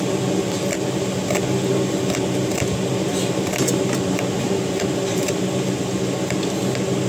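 Paring knife cutting small red onions on a plate, the blade giving sharp clicks against the plate roughly once or twice a second, over a steady low hum.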